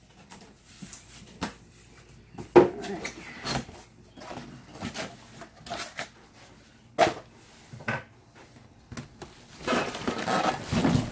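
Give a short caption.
A cardboard shipping box being opened and unpacked by hand: flaps and packaging rustling and scraping, broken by several sharp knocks.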